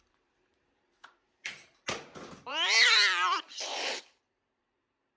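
A cat meowing: one loud, wavering cry of about a second, roughly two and a half seconds in, just after a few knocks and rustles.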